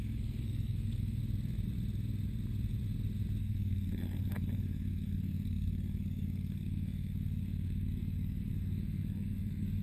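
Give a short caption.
Argo amphibious ATV on Adair tracks driving through mud, its engine running with a steady low drone.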